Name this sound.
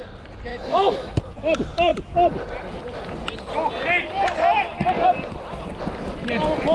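voices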